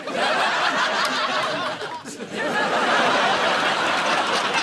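Sitcom studio audience laughing after a punchline, in two swells with a short dip about two seconds in.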